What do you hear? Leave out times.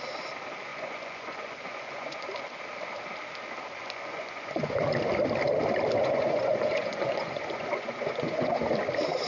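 Scuba diver breathing through a regulator underwater: three long rushes of exhaled bubbles, with short hissing inhalations between them.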